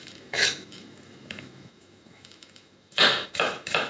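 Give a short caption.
Kitchen knife chopping red onion on a wooden cutting board: runs of quick knife strikes on the board, with pauses between.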